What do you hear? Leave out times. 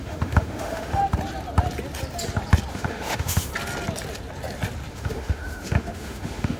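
A basketball bouncing on asphalt in irregular dribbles, along with players' sneaker footsteps.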